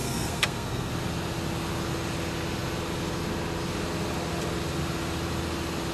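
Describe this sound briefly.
A steady, low mechanical hum with a few light clicks of parts being handled.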